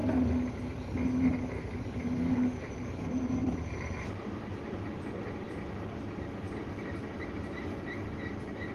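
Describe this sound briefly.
Horizontal milling machine running, its toothed disc cutter on the arbor cutting slots for the teeth of a three-jaw clutch.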